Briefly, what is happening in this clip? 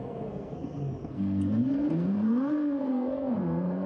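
Nissan GT-R R35 twin-turbo V6 engines revving and accelerating in several short clips.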